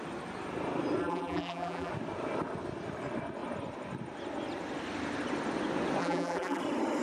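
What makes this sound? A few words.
helicopter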